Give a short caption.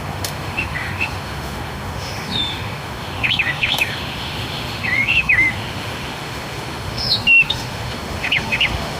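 Small birds chirping and calling intermittently in short, high chirps, over a faint steady outdoor background.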